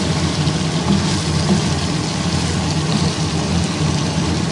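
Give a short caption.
Mutton sizzling and frying in oil in a karahi as it is stirred with a wooden spatula, with a few light knocks of the spatula against the pan.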